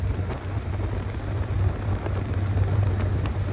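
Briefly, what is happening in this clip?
Chevrolet S10 pickup's stock four-cylinder engine and exhaust droning under way, with road and wind noise.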